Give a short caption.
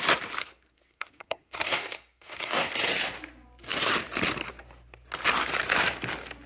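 Brown kraft packing paper and wrapping crinkling and rustling as a package is unpacked by hand, in uneven bursts with a couple of brief pauses.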